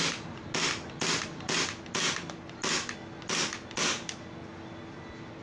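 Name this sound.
airsoft pistol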